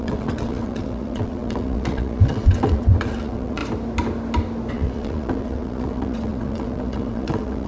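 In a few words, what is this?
stirring utensil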